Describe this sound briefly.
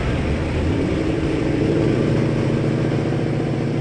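Mustang engines revving hard.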